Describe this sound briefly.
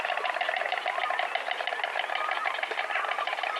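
A pair of white storks clattering their bills together: a fast, steady wooden rattle.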